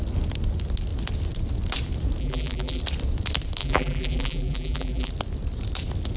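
Campfire crackling: irregular sharp pops and snaps over a steady low rumble, with one louder pop about four seconds in.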